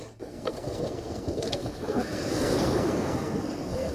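Surf washing and breaking in shallow water, with wind buffeting the microphone.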